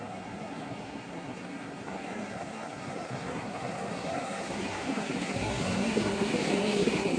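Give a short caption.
Surf breaking on a steep cobble beach, the waves rushing up and the backwash dragging and rattling the rounded stones, with wind on the microphone. The sound swells and ebbs.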